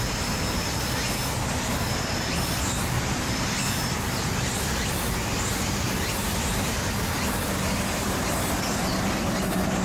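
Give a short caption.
Outdoor park background.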